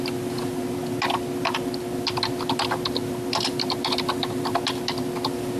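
Typing on a computer keyboard: a run of soft, irregularly spaced keystroke clicks over a faint steady hum.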